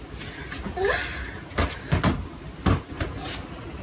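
A ball being hit and knocked about by hand in play: about half a dozen sharp taps and smacks, two in quick succession just after two seconds in. A short vocal sound comes about a second in.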